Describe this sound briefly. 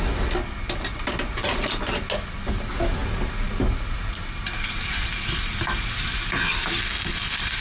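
Minced garlic sizzling in hot oil in a nonstick pan, with a wooden spatula scraping and tapping against the pan as it is stirred.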